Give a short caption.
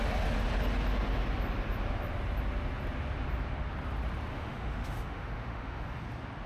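Road traffic on a city avenue.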